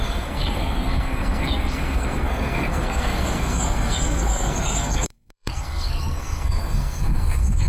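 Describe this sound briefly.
Small songbirds chirping and singing over a steady rumble of wind on the microphone.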